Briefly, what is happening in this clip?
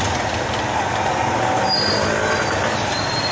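Strong wind rushing and buffeting the microphone as it drives dust across a street, over a steady low rumble of street traffic.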